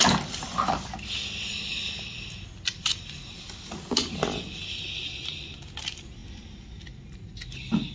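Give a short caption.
Scattered plastic clicks, taps and scrapes from small toy race cars being handled against a plastic car carrier truck toy.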